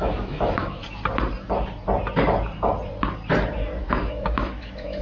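Tennis ball bounced by hand on a concrete driveway before a serve, a sharp knock with each bounce, about half a dozen times.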